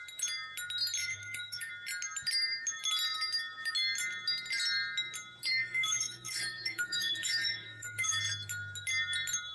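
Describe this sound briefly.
Wind chimes ringing.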